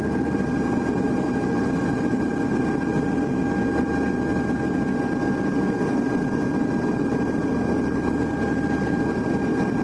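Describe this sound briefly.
Cabin sound of a NAMC YS-11's Rolls-Royce Dart turboprop engines at takeoff power: a loud, steady roar with a steady whine.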